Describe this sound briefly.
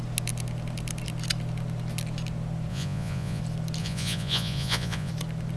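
Small plastic clicks, taps and scratching from a BlackBerry Curve 8520's keyboard and front housing being handled and pressed back together, scattered irregularly.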